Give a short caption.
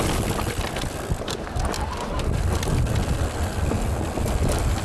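Mountain bike rolling over a trail: tyre noise on rough ground with scattered rattles and knocks from the bike.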